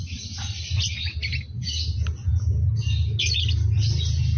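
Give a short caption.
Caged lovebird chattering in a long, very rapid trill of high chirps. The chattering starts and stops.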